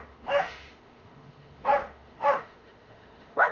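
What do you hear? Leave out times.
A dog barking repeatedly: about a dozen short barks.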